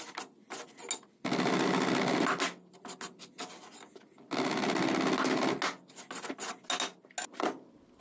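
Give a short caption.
Foundry molding sand being packed and worked by hand around a pattern.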